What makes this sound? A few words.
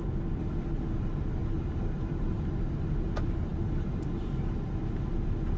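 airliner cabin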